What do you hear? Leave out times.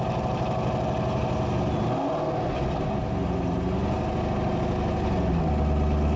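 Hot rod engine running at idle and revved several times, its pitch sliding up and back down with each rev.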